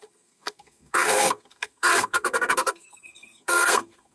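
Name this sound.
sewing machine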